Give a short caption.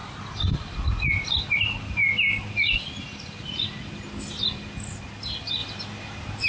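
Small birds calling in short, high chirps, over and over.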